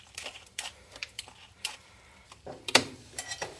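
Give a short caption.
Slicker brush dragged through a wet, shampooed dog's coat, pulling out loose undercoat: scattered soft scratchy strokes and light clicks.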